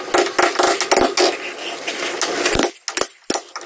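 Hammer striking a steel yarning iron in sharp metallic taps, packing oakum down into the joint between a cast iron toilet flange and the pipe. The strikes come about three a second for the first second and a half, then a few scattered clinks.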